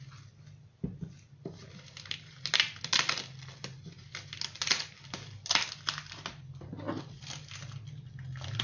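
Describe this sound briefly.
Bubble wrap crinkling and rustling as it is handled and pulled open, with sharp tearing crackles of adhesive tape being pulled off.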